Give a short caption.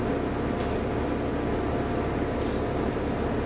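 Cummins ISL9 diesel and Allison B500R automatic transmission of a 2011 New Flyer D60LFR articulated bus, heard from inside the cabin. The engine idles steadily.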